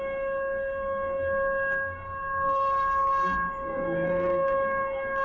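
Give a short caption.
American Signal T-128 tornado siren sounding a test, holding a steady two-tone wail that swells and fades in loudness.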